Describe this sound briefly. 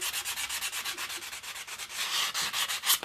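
Hand-sanding a rusty drawknife blade with folded sandpaper to loosen the rust: rapid back-and-forth rasping strokes in several bouts with short pauses between them.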